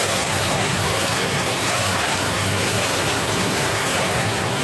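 Plastic-gloved hand tossing salad leaves and vegetables in a plastic bowl, with soft rustling and crinkling every second or so. Underneath is a steady hiss of rain.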